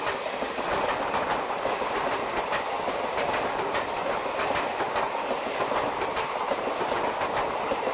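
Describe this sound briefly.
An express train passing on the adjacent track.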